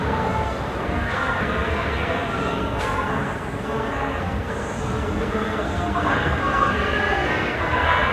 Berlin Bürknerstr., backyard window - night life
a party goes on somehwere in my backyard